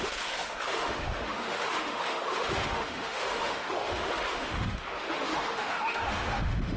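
Gusty wind buffeting the microphone, with small waves lapping on the stony lake shore; the wind rumble swells about four and a half seconds in and again near the end.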